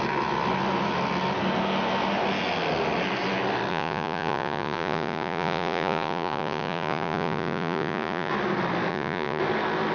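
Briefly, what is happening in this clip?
Mini bike engines racing on a dirt track: a steady, buzzy engine drone whose pitch drifts down and up as the bikes work through the corners and pass.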